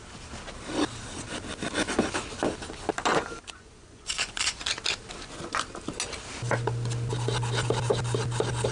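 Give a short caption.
Jikko VG10 Damascus santoku knife cutting cucumber on a wooden cutting board: a quick run of sharp taps and slicing strokes, with a brief pause.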